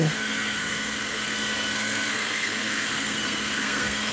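Belt sander running steadily with a constant hum and hiss as the edge of a round plywood stool seat is held against the moving belt. A short falling tone sounds just after the start.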